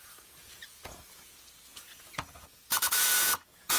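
A 1/4-inch pneumatic air ratchet run in two short bursts, driving the mounting screws of a steel safe home, with a steady whine over the hiss of air. The first burst lasts under a second; the second starts right after a brief pause, near the end. Before them there are only a few faint handling clicks.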